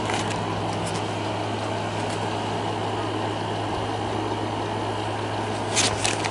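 A steady low machine hum with a faint hiss underneath. A few light crinkles and taps from handling a plastic sheet of cross stickers come right at the start and again about five and a half seconds in.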